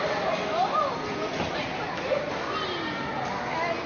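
Children's voices chattering and calling out over the steady background hubbub of a large indoor public hall.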